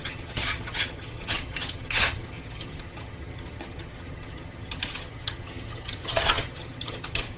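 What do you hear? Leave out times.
Topps sticker packets being torn open and their wrappers and stickers handled: faint, irregular crinkles and rustles, with a steady low hum beneath.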